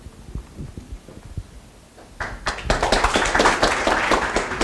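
Audience clapping, starting about halfway through and quickly building into steady applause. Before it there is only low room noise with a few faint knocks.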